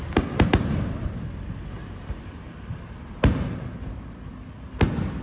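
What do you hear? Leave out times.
Aerial fireworks shells bursting with sharp bangs.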